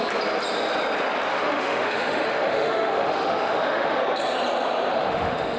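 Basketball being bounced on a hardwood court in a reverberant gym, over a steady hall noise.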